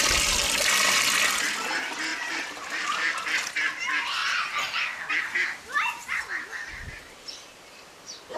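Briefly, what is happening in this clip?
Juice poured from a large aluminium pot into a galvanized metal tin.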